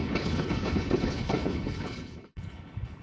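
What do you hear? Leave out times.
Multi-tone diesel locomotive horn sounding a chord in about three short blasts, over the rumble and rail clatter of a train running past.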